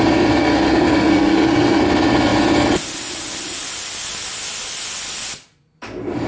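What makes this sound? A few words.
safety valve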